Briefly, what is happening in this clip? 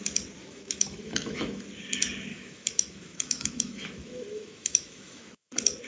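Irregular clicks of a computer mouse and keyboard, well over a dozen scattered through, some in quick runs.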